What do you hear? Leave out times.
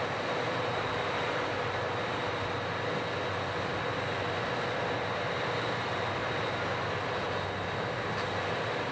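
Several CSX diesel-electric locomotives standing with their engines running steadily, pumping air to charge the train's brake line; a constant drone that does not change.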